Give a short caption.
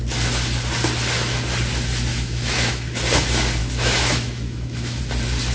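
Plastic bubble wrap crinkling and rustling as a wrapped item is unwound and handled by hand, in irregular crackly spurts over a steady low hum.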